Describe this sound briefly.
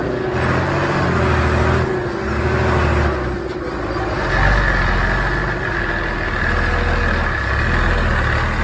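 Diesel engines of a crawler bulldozer and dump trucks running at work, the engine note shifting.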